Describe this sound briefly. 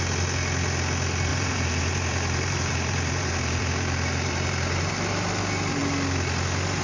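Case 770EX backhoe loader's diesel engine running steadily as the backhoe digs.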